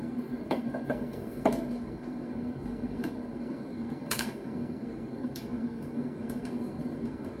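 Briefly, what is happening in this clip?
Screwdriver and hands working screws inside a sheet-steel network switch chassis.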